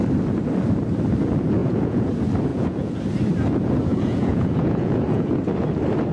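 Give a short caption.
Wind buffeting the microphone: a dense, steady low rumble.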